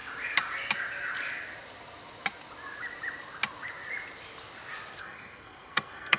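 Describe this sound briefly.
Machete blade scraping and shaving a bamboo strip, with sharp taps and clicks as the blade strikes the bamboo, while birds call in the background.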